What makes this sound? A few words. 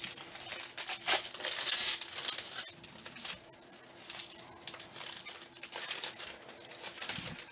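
card pack wrapper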